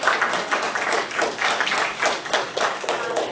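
Applause from a small audience: many hands clapping, dying away near the end.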